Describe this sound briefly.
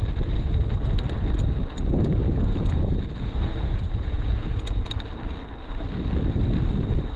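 Wind buffeting the microphone.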